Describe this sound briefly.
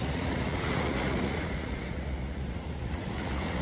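Small waves breaking and washing up a sandy beach.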